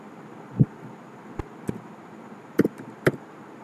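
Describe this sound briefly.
Typing on a computer keyboard: short bursts of key clicks as code is edited.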